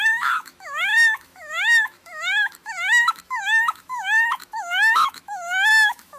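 A dog whining in a string of about a dozen short, high, rising-and-falling whimpers, roughly two a second.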